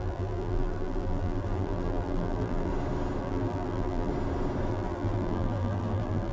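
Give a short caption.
Peterbilt 389X heavy tow truck's diesel engine running steadily, heard from inside the cab.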